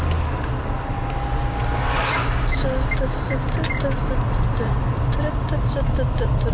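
Car engine and road noise heard from inside the cabin, a steady low rumble as the car drives slowly. A run of short, faint chirps, about two a second, sounds through the middle.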